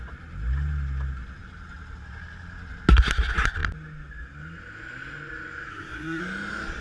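Off-road Jeep engine revving under load in low gear while crawling over rocks, its pitch climbing in short pushes. A cluster of loud clattering knocks comes about three seconds in.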